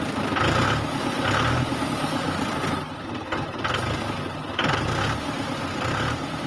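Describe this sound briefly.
Engine-like running sound of a homemade toy tractor pulling a loaded trolley. It starts abruptly as a steady rumble with a thin whine.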